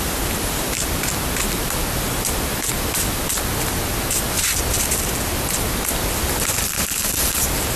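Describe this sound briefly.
Scattered short crinkles and rustles of a clear plastic bag of static grass handled in gloved hands while grass is pinched out and pressed down, heard over a steady background hiss.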